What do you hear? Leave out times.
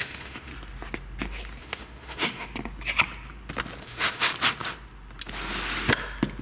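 Cardboard retail box being opened by hand.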